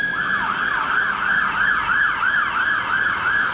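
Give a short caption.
London Fire Brigade Mercedes pump ladder's siren.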